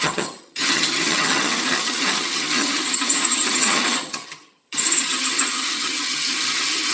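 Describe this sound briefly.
Cordless drill boring into a steel 5-gallon portable air tank, running steadily.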